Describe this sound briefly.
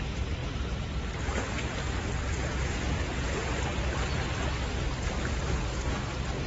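Calm sea washing steadily onto a pebble shore, an even hiss with a low rumble underneath.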